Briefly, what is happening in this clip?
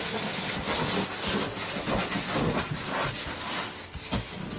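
Cardboard boxes scraping and rustling with irregular knocks as a boxed stand mixer is pulled out of its shipping carton and unpacked, plastic wrapping crinkling.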